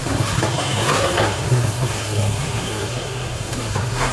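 A metal spoon stirring and scraping masala and chana dal frying in an aluminium pot, with a few short scrapes against the pot. Under it runs a steady low hum.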